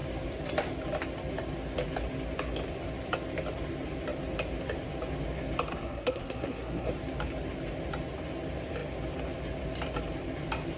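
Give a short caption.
A fork stirring beaten egg whites in a cup, with irregular light clinks against the sides, over the steady sizzle of hot oil in a frying pan and a constant low hum.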